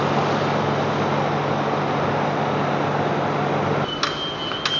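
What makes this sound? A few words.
street ambience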